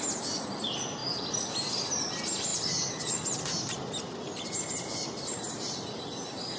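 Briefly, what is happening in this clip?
Small songbirds chirping and twittering over a steady outdoor background hiss.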